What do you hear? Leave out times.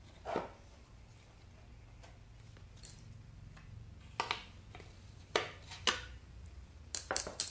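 Parts of a dismantled electric hot water pot knocking and clinking as they are handled.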